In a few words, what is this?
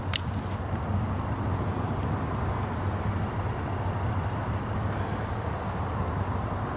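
revolver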